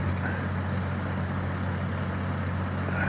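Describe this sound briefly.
Steady low hum of an idling engine, even and unbroken.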